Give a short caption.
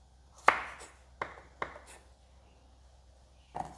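Kitchen knife dicing carrot on a wooden cutting board.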